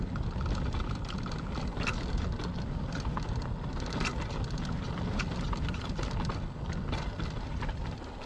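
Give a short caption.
Mountain bike riding down a dirt trail: a steady low rumble of tyres on dirt and rushing air, with frequent clicks and rattles from the bike over the bumps.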